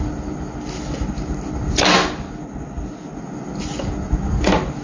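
Knocks as fried rolls are set down on a ceramic plate: a sharp knock about two seconds in, and a softer one near the end.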